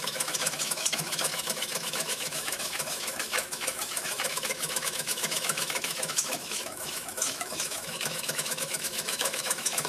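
Wire whisk beating an uncooked egg-yolk mixture in a small stainless steel saucepan: a fast, steady clatter of the wires against the metal pan.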